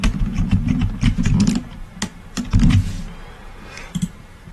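Typing on a computer keyboard: a quick run of keystrokes for about three seconds, then only a couple of isolated clicks.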